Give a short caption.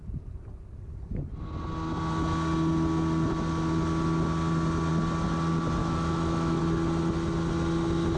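Small outboard motor on an aluminium fishing boat running under way at a steady speed, a constant hum over a rushing wash.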